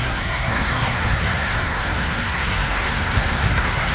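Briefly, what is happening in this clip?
Fountain jets splashing into a stone basin: a steady rush and hiss of falling water, with a low rumble underneath.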